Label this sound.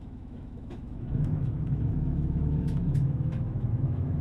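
vehicle engine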